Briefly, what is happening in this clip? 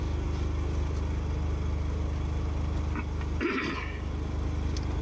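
A steady low engine drone heard from inside a semi-truck cab, with a constant hum, from an idling engine. A few faint knocks come as things are handled.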